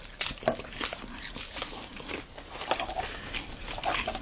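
Close-miked eating: biting into and chewing a bacon cheeseburger, with wet mouth sounds. Several sharp crunches come in the first second.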